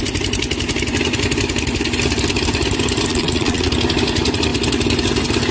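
Diesel engine of a small dump truck running, a rapid, even chatter with a steady low hum that cuts in abruptly just after the start.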